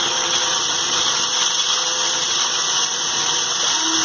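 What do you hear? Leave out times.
Cordless drill motor running steadily at speed.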